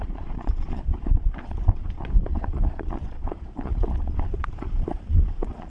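Wind buffeting the microphone in a steady low rumble, with many irregular light clicks and taps throughout.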